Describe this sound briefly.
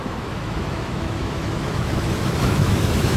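Sea surf washing in, a steady rush of foaming water that swells.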